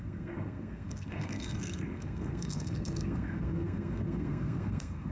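Plastic key-fob remote handled with light rustling and clattering, then about four and a half seconds in two sharp clicks less than half a second apart: the 12 V SRD-12VDC-SL-C relay on a 433 MHz receiver board switching on and off.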